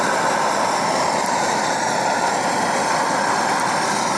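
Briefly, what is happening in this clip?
Handheld gas torch burning with a steady, loud hiss as it lights a small fire of debris.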